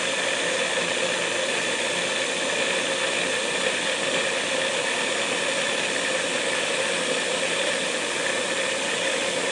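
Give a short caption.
Electric kitchen blender motor running steadily while grinding peanuts into peanut butter, its blades working the crumbly paste into a creamy one.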